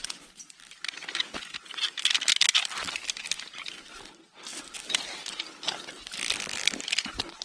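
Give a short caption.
Rustling and scraping close to the microphone as a climber moves against conifer branches and bark, with many sharp clicks and knocks of rope and climbing hardware.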